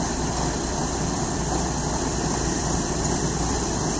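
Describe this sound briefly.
Heavy diesel engine running steadily, a constant low rumble.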